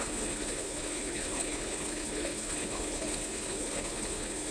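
Steady electrical mains hum with faint, indistinct voices underneath, and one short noisy burst right at the start.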